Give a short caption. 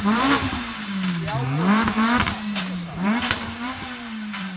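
Rally car engine revving hard on a stage, its pitch climbing and dropping several times as the driver works the throttle and gears.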